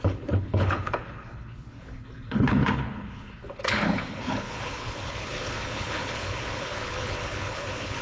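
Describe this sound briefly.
Water from a hose pouring steadily into a plastic bucket, filling a soapy car-wash bucket.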